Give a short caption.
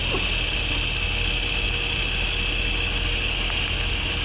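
Steady outdoor background noise: a constant low rumble under an even high-pitched hiss, with no distinct event apart from a couple of faint ticks.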